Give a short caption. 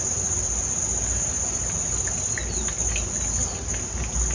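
Crickets trilling steadily at a high pitch, over a low hum.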